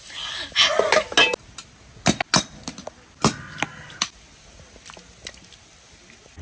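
A kitchen knife clicking and scraping against a small plastic buttermilk bottle as its top is cut open. There is a short rustling scrape about half a second in, then a handful of sharp clicks and taps over the next few seconds.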